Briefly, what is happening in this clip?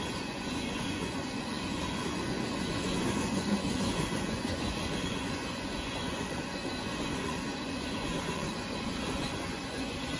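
Union Pacific tank car train rolling quickly through a grade crossing, a steady rumble of car wheels on the rails.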